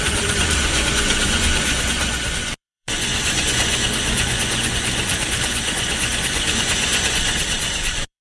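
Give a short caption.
Small electric motor of the ROKR LKA01 wooden steam traction engine model running steadily, driving its gear train.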